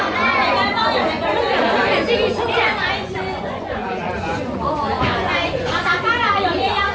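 Many overlapping voices of children and adults chattering at once, with no single speaker standing out.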